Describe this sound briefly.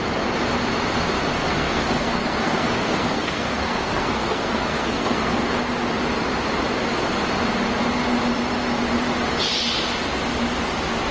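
Kuala Lumpur Monorail train running at a station platform: a steady running rumble with a constant hum underneath.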